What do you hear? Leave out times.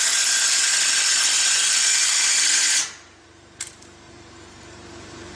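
A machine's engine running steadily while chain-hung concrete wall panels are set into place.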